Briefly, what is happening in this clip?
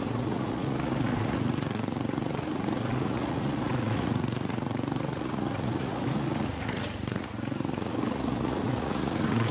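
Motorcycle engine running steadily as the bike circles the vertical wooden wall of a wall-of-death drum.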